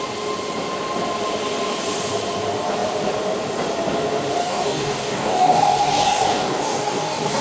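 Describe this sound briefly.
Keihan 6000 series electric train pulling in and braking to a stop, with wheels rumbling on the rails and a motor whine that shifts in pitch. There is some wheel squeal on the curved track.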